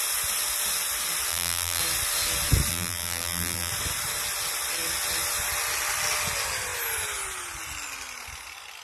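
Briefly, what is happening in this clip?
Electric grinder spinning up, running steadily with a high whine and a loud rush as it grinds out gouged fiberglass at a boat's bow.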